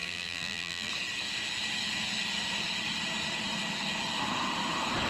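Steady wind and rolling noise from a road bike ridden over paving, heard on a handlebar-mounted camera, with a low rumble building near the end.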